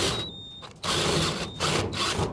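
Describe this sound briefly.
Power drill boring three test holes through sheet-metal ductwork.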